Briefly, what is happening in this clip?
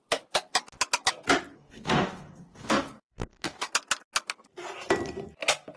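Kitchen utensils and food being handled at close range: a quick run of sharp taps, knocks and clinks mixed with short scraping and rustling noises.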